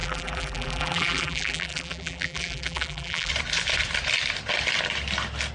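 Crumpled white paper crinkling and rustling as it is handled and unfolded, a run of irregular crackles that grows quieter near the end.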